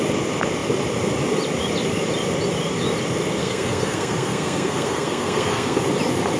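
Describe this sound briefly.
Steady rushing noise of moving river water and wind on the microphone.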